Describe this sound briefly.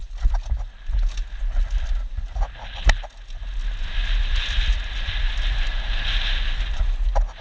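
Downhill mountain bike ridden fast on a dirt trail: wind rumbling on the helmet camera's microphone, with scattered knocks and rattles from the bike over bumps.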